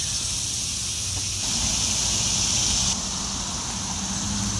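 Insects droning steadily in a high-pitched outdoor chorus, with a faint low hum underneath.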